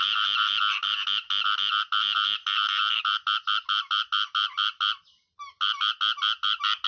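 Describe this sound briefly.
Khiat i-mo frogs (เขียดอีโม้) calling.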